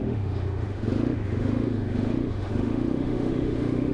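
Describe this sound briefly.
2019 Thumpstar 140cc pit bike's single-cylinder four-stroke engine under throttle while the bike is held up in a wheelie.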